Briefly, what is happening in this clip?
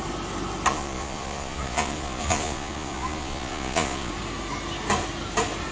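Air-powered ball cannon at a play frame: a steady rush of the blower with about eight sharp, irregular knocks of plastic ball-pit balls being fed in and shot through the pipe.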